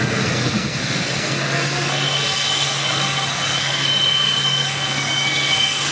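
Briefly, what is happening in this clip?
Boeing 777-300ER's GE90 turbofan engines running as the airliner rolls slowly, a steady jet rush over a low hum.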